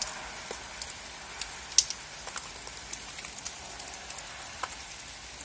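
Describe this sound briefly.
Rain falling: a steady hiss with frequent sharp, irregular taps of single drops landing close by.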